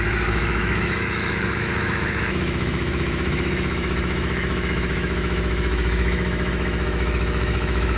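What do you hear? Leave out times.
Longtail boat's engine running steadily under way, with water rushing and splashing along the hull.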